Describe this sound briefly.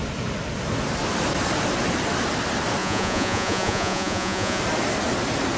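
Strong wind over a rough sea: a continuous rush of wind and breaking waves, with wind rumble on the microphone.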